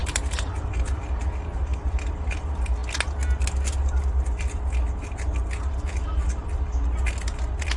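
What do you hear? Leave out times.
Prairie dogs chewing crumbly green food held in their paws: an irregular string of small crisp crunches and clicks, over a steady low hum.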